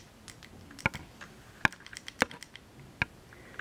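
A dozen or so sharp, light clicks and taps at uneven intervals, the loudest about two seconds in.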